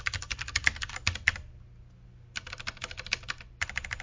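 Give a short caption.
Typing on a Ducky One 2 Mini 60% mechanical keyboard with Cherry MX Red linear switches: fast runs of key clacks in bursts, broken by short pauses.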